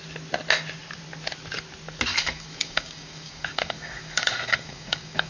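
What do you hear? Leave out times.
Pressed powder makeup being crushed and scraped in its plastic compact with a plastic stick.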